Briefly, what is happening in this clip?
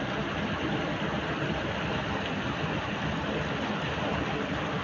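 Muddy water splashing and rushing without a break as it is scooped and thrown by hand in shallow floodwater.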